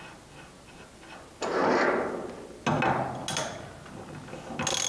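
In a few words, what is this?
ratchet wrench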